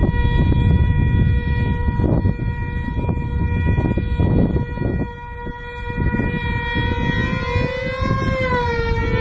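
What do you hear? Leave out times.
Small 2.5 cc F2D control-line combat model engines screaming at full revs.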